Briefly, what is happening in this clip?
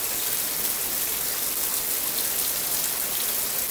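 Shower running: water spray falling in the stall with a steady, even hiss.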